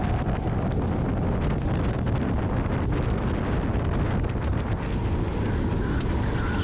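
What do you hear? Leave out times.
Onboard sound of a rental go-kart racing: its engine running hard under load, mixed with wind rushing over the camera microphone, steady and loud throughout.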